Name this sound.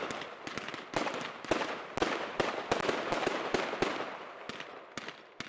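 fireworks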